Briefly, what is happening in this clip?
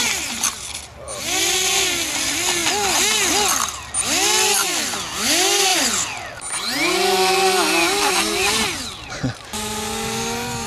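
Small electric RC plane motors and propellers whining, the pitch repeatedly rising and falling as the throttle is blipped up and down.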